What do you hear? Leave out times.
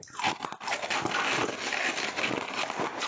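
Close, loud crunching of frost-covered ice: frosty ice chunks being bitten and chewed, and crushed ice crackling and scraping as fingers dig through the tray, in a dense run of crisp crackles.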